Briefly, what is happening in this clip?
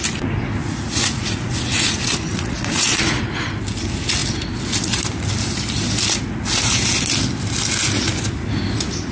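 Dry fallen leaves and grass rustling and crackling as a cat paws and pounces in them.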